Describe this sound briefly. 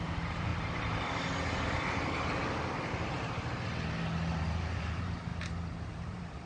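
A vehicle passing by.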